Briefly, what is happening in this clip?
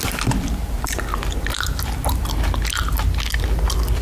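Close-miked biting and chewing of sour gummy worms: many sharp, irregular mouth clicks and smacks throughout, with a steady low hum underneath.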